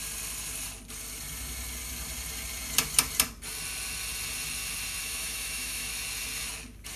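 LEGO Technic electric motor whirring through its gears as it tilts the tank's cannon, with a brief stop about a second in and again near the end. Three sharp clicks come in quick succession just before the middle.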